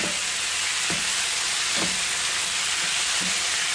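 Sliced onions and tomatoes sizzling in hot oil in a frying pan, stirred with a slotted wooden spatula that scrapes across the pan about once a second.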